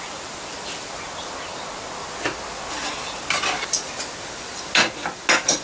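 Steel ruler clinking and tapping on a wooden board as it is lifted and set back down, with three sharp knocks close together about four and a half seconds in.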